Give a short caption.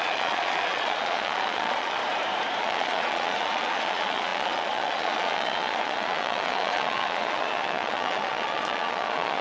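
Stadium crowd cheering and applauding a touchdown, a loud, steady wall of many voices and clapping.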